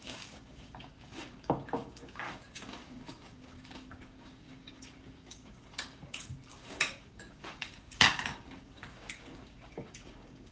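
Chopsticks clicking and clinking against ceramic bowls and plates while people eat, in scattered light taps, with one louder knock about seven and a half seconds in.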